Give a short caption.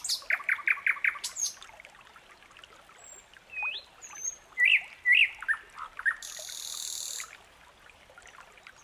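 Songbirds chirping and trilling in bursts of rapid repeated notes, with quieter gaps between the bursts.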